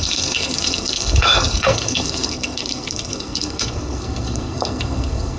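Mustard seeds, cumin and curry leaves crackling in hot oil in a steel pot while a spatula stirs them: the sizzle of a spice tempering (tadka), with a few louder strokes about one and a half seconds in.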